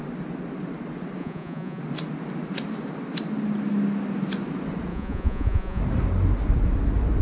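A disposable lighter's wheel clicks four times, about one and a half to four and a half seconds in, without catching, as it is readied to burn the ends of a nylon cord. Under it is a steady background hum, and a low rumble comes in about four and a half seconds in.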